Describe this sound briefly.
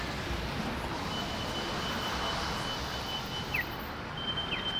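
Downtown street traffic noise with wind buffeting the microphone, steady throughout.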